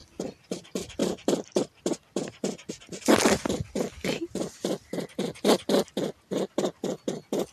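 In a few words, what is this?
hare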